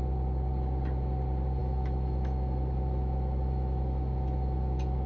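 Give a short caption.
A wrecker's engine runs steadily under a high, steady whine while the hydraulic wheel-lift raises the back of the pickup. A few light clicks come through early on the deck.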